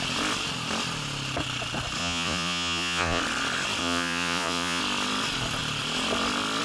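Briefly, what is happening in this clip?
Enduro dirt bike engine heard close up from the rider's helmet, its pitch rising and falling again and again as the throttle is worked on a forest trail. Occasional short knocks are heard over it.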